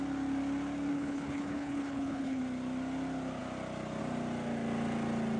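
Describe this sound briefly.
Lifted Chevrolet Silverado mud truck on tractor tires running hard through a mud pit, its engine revving with the pitch rising and falling continuously as the throttle is worked. Mud and water are thrown up by the tyres throughout.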